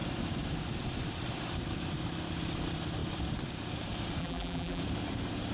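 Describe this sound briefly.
A vehicle's engine and road noise at a steady cruise, loud and unchanging throughout.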